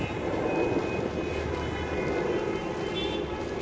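Steady rumble of heavy, slow-moving traffic: many cars' engines and tyres in a jammed car park.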